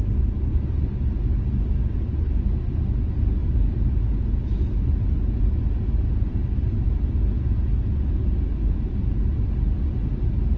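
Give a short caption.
Steady low rumble of a car's engine and tyres, heard from inside the cabin as the car moves slowly in traffic.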